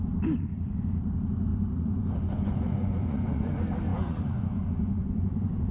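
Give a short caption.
Motorcycle engine running under way, a steady low drone with a few rises and falls in pitch as the revs change.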